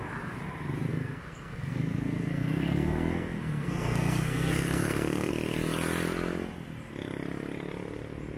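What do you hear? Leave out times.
Street traffic: motor scooters and cars passing one after another, their engines swelling and fading.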